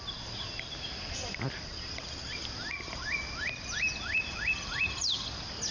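A bird calling: a run of about six quick, rising whistled notes a little past halfway, then a couple of higher falling whistles. All of this sits over a steady high-pitched whine and low outdoor background noise.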